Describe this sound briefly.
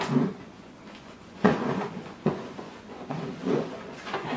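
Plastic and metal parts of a Graco Nearby Napper frame knocking and clunking as its poles are handled and pushed into their sockets. There are several separate clunks.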